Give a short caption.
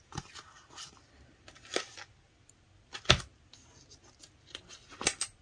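Canadian polymer banknotes and clear plastic cash envelopes being handled: scattered short crinkles and rustles.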